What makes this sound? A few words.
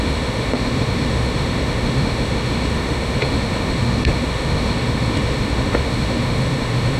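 insects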